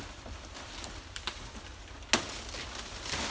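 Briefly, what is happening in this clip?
Dry nipa palm fronds and leaf litter rustling and crackling as they are handled and walked through, with several sharp cracks along the way.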